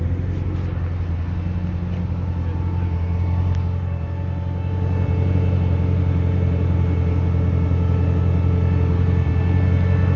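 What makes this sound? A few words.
car engine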